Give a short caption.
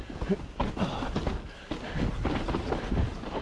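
Wind rushing over the camera microphone as a full-suspension mountain bike descends rough rocky trail, tyres rolling and crunching over rock and gravel, with frequent sharp knocks and rattles from the bike as it hits rocks.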